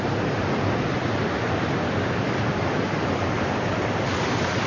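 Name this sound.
creek water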